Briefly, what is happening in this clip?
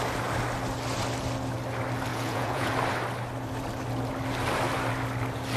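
Steady low drone of the ferry Queen of Burnaby's engines.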